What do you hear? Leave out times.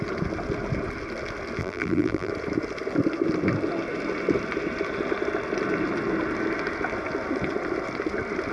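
Muffled underwater noise picked up by a camera filming below the surface: a low, churning rush of moving water with irregular swells and faint crackles.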